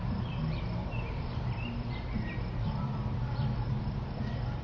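Outdoor ambience: scattered short, high chirps over a low steady hum.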